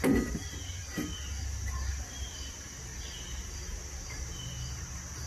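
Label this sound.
level on plywood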